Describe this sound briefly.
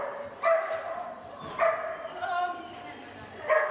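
A small dog barking over and over as it runs an agility course.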